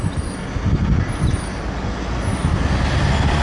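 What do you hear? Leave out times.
A motor vehicle passing on a road.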